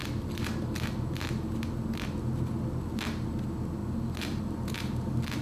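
Tweezers plucking hairs from a lace wig's hairline: a run of sharp, irregular clicks, about two or three a second, one louder click a little past the middle, over a steady low hum.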